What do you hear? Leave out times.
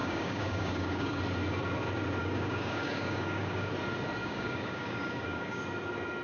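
Coaster commuter train led by an F40PHM-2C diesel locomotive passing over a grade crossing.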